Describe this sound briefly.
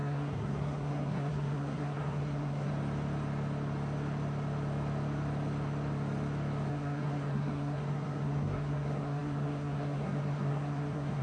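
Honda EU2000i inverter generator's single-cylinder four-stroke engine pull-started cold with the choke on: a whir of the recoil cord.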